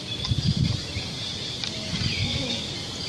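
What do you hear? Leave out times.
Forest ambience with birds chirping.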